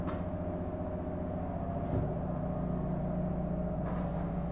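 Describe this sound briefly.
A steady mechanical drone with a constant low hum, with a few brief clinks.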